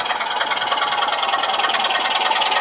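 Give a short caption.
Model diesel locomotive with a train of mineral wagons running past close by.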